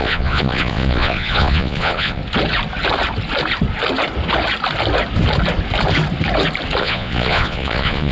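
Choppy water slapping and splashing against the hull of a small boat, with wind buffeting the microphone in uneven gusts.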